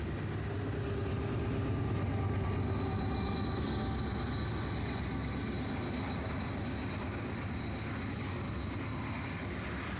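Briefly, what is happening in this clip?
Freight cars of a CSX mixed freight train rolling past at speed.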